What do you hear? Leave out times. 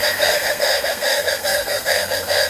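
Jensen 20G model steam engine running fast on steam from a copper boiler: a rapid, even beat of exhaust puffs over a steady steam hiss.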